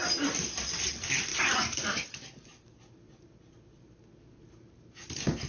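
Two small Chihuahuas play-fighting: a couple of seconds of loud, dense scuffling dog noise, then a quiet pause, then a brief loud burst as they go at each other again about five seconds in.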